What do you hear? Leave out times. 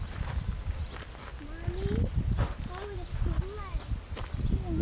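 A young child's voice making short, high, rising-and-falling whining sounds several times, over footsteps on a gravel path.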